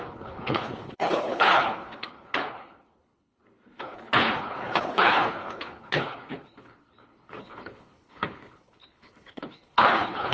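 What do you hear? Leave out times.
Skateboard wheels rolling over concrete and up a metal ramp, with sharp board slaps and clattering impacts from tricks and landings. The runs come in short stretches that start and stop abruptly.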